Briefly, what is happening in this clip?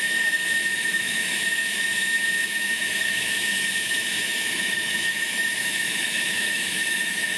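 F-16 fighter's jet engine running on the ramp during startup checks: a loud, steady turbine whine over rushing exhaust noise.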